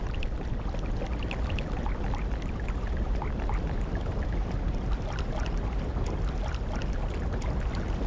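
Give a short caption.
Steady rushing water, dense and continuous, with a deep low rumble and small scattered plinks like bubbles or droplets.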